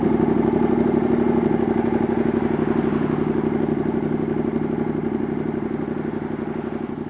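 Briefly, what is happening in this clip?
Triumph Bonneville Scrambler 900's 900cc parallel-twin engine with an aftermarket 'VW pipes' exhaust.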